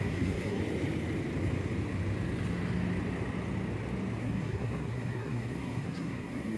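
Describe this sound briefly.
Steady road traffic: cars and vans driving past, a continuous mix of engine and tyre noise.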